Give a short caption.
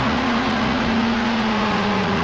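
Ducati 620 Desmodue air-cooled L-twin engine at racing speed, heard from on the bike. It revs up through each gear, drops at the shifts and falls away when the bike slows for corners, again and again, under a steady rush of wind noise.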